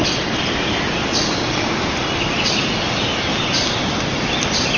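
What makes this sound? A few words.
birds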